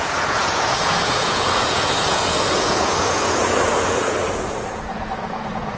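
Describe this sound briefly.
Gauge 1 model train running on garden railway track.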